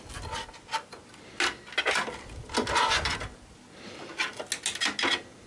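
Cables being handled and pulled through a PC case: irregular rubbing and scraping, with sharp plastic clicks and knocks that come in clusters about one and a half, two and a half and four and a half seconds in.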